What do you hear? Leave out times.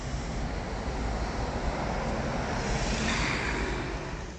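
A vehicle passing by.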